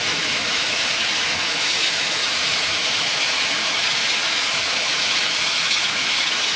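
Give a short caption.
Heavy demolition machinery's diesel engine running steadily, with scattered cracks and clatter of breaking concrete and steel.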